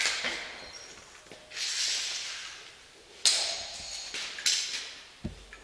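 Flat fire hose and a nylon carrying strap with buckles being handled on a concrete floor: irregular rustling and slapping of fabric, with a dull thud about five seconds in.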